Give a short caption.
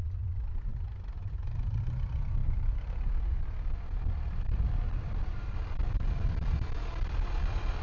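Ford 6610 tractor's four-cylinder diesel engine running loud through a loud exhaust, pulling while plowing.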